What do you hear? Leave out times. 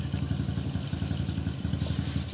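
Boat engine running steadily at a constant speed, a loud low drone with a fast even chug.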